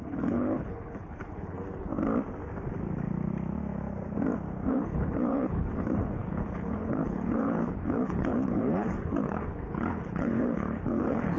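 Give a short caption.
Dirt bike engine heard close up from the rider's helmet, revving up and down again and again as the bike is ridden over a rough forest trail. Short clattering knocks from the bumps come through over it.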